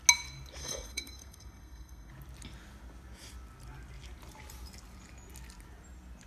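Metal fork clinking against a ceramic bowl: one sharp, ringing clink about half a second in and a lighter one shortly after, then faint eating sounds.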